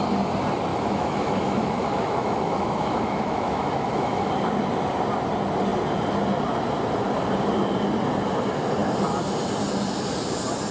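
E5-series Shinkansen bullet train rolling past on the track, with a steady rumble of wheels and running gear under a constant low hum. A higher hiss builds near the end.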